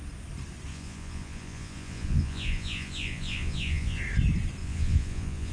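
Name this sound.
bird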